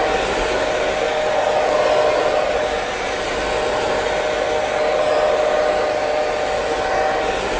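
Hand-held hair dryer running steadily, a rush of air with a constant whine, as it blow-dries thick natural hair.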